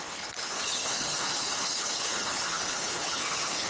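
Insects buzzing with a steady high-pitched drone, louder for the first couple of seconds and then softer. A single sharp click comes about half a second in.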